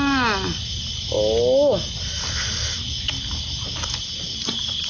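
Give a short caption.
A woman gives two short wordless vocal sounds.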